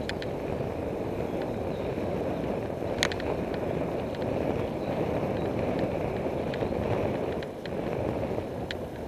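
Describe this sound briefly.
Riding a road bicycle.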